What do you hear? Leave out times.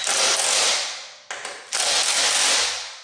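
Cordless drill/driver running screws in through a flexible shaft extension, in three runs, the last one winding down.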